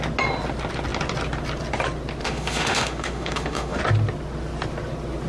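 Scattered light clicks, taps and rustles of hands handling a plastic food package and kitchen things.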